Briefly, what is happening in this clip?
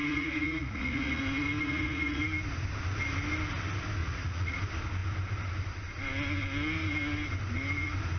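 Off-road motorcycle engine under hard throttle while racing, its pitch climbing and falling over and over as the rider shifts and rolls on and off the throttle.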